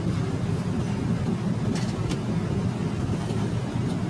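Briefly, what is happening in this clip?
Steady low drone of an airliner's cabin in flight.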